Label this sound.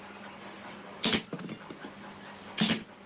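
nail gun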